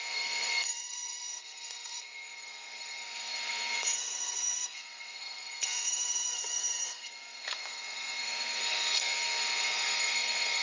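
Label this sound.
TIG welder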